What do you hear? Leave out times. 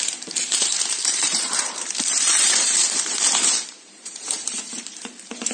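Clear plastic shrink-wrap crinkling and tearing as it is pulled off a cardboard box by hand, in irregular bursts with short pauses and a few sharper crackles.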